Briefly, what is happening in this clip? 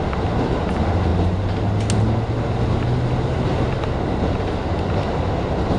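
Diesel railcar running at speed, heard from inside: a steady rumble of wheels on rail and engine.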